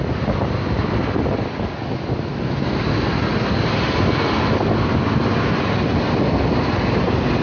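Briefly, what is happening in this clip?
Wind rushing over the microphone on a moving motorcycle, over its engine running and passing road traffic.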